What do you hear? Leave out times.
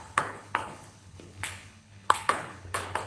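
Table tennis rally.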